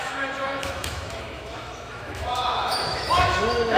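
Dodgeballs bouncing and thudding on a hardwood gym floor under players' and spectators' overlapping voices, all echoing in a large gymnasium. The shouting grows louder near the end.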